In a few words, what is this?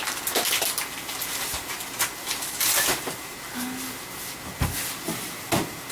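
kitchen handling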